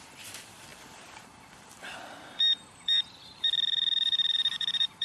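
Handheld metal-detecting pinpointer sounding: two short beeps, then from about two-thirds of the way in a fast, steady pulsing beep as it picks up a shallow metal target close to its tip.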